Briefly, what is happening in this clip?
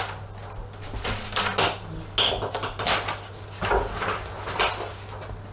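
Whiteboard eraser rubbing across a whiteboard in a series of short wiping strokes, as a marker drawing is rubbed out.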